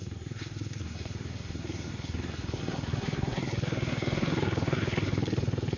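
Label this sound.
engine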